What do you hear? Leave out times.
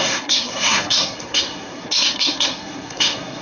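Zebra finches calling.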